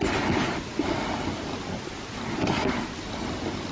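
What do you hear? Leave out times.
Scissors cutting and scraping at sellotape on a small cardboard box, with taps and clicks as the box is handled.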